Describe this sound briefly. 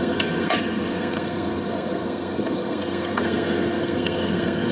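A plastic IP camera being handled and turned over in the hands: a few sharp clicks and taps.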